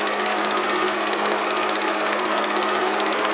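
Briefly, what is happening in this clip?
Home-movie film projector running: a steady motor hum with rapid mechanical clatter.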